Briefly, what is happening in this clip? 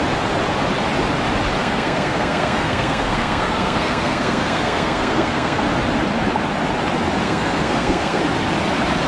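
Stream water rushing, a loud, steady, even rush.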